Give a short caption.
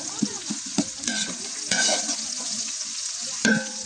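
Sliced onions and green chillies sizzling in hot oil in a large aluminium pot, stirred and scraped with a perforated steel skimmer ladle. The onions are being sautéed until soft and golden, the base stage of a biryani.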